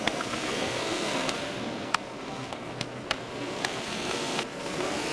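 Small waves washing onto a sandy beach, a steady hiss of surf, with a few sharp clicks scattered through it.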